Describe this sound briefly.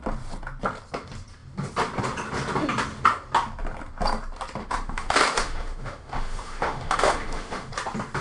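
A cardboard trading-card box and its packaging being handled and opened: irregular rustling, scraping, clicks and light knocks.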